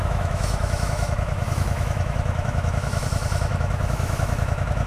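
Off-road vehicle's engine running steadily while driving over rough terrain, without clear revving.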